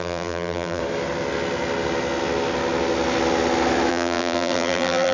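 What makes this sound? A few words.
ultralight aircraft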